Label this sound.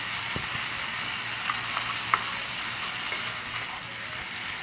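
frying chicken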